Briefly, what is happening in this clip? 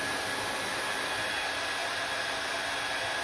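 Handheld hair dryer running steadily, blowing on wet hair: an even rushing with a faint high whine.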